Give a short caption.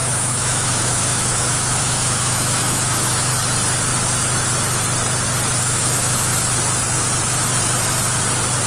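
Hobby airbrush gun hissing steadily as it sprays a light coat of mirror chrome paint, over the steady low hum of a small airbrush compressor.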